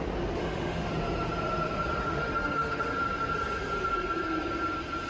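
New York City Subway train running through the station with a steady rumble, a whine falling in pitch over several seconds, and a steady high-pitched squeal starting about a second in.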